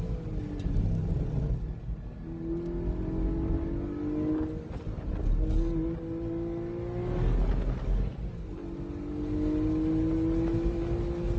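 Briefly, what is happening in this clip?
Porsche GT4's flat-six engine driven hard on a racetrack. Its pitch climbs and drops sharply at each upshift, and falls in stretches as it slows into corners, over heavy wind and road noise.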